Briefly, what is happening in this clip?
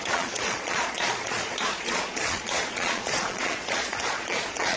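Audience applauding.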